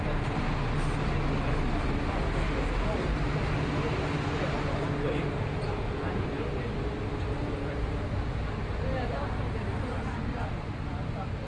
Xihu Station, Taipei - On the platform
On the platform waiting for the train, Binaural recordings, Sony PCM D50 + Soundman OKM II